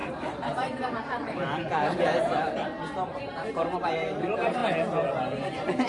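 Several people talking at once in a large room: indistinct, overlapping chatter.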